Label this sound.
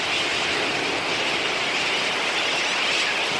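ambient noise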